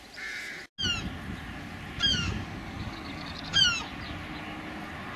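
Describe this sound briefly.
Wild birds calling.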